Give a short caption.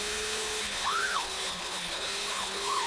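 Two-stroke chainsaw engine revving up and down over and over.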